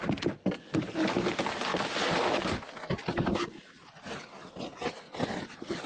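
Snow crunching and scraping as it is packed by hand along the base of an ice-fishing shanty's wall to seal it against the wind. Dense crackling for about three seconds, then fewer, quieter crunches.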